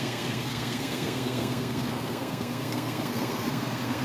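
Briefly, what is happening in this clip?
O gauge model trains running on three-rail metal track.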